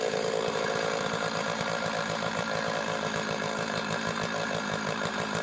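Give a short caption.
Stihl chainsaw ripping a log lengthwise into lumber.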